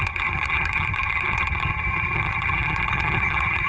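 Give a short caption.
ATV engine running steadily while the quad rides along a dirt trail, a continuous drone with a strong low rumble.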